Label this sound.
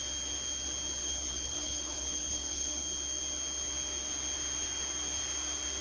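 CNC machine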